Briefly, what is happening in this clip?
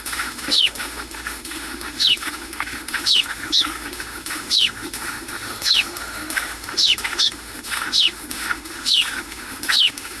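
Streams of milk squirting from a cow's teats into a steel pail half full of frothy milk during hand milking.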